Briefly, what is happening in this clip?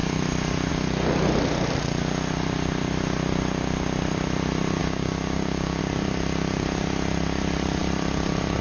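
A go bike's small single-cylinder engine running on the road, with wind noise on the microphone.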